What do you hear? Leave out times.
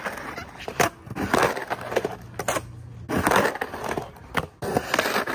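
Skateboard on concrete.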